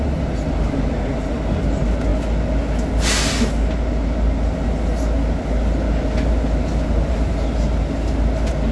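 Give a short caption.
VolksBus 17.230 OD city bus's diesel engine idling steadily, heard from behind the bus.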